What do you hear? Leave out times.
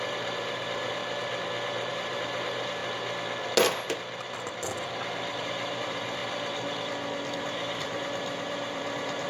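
Frankford Arsenal Platinum Series case prep and trim center running steadily, its electric motor giving a whine of several steady tones while a brass rifle case is held into the trimmer head.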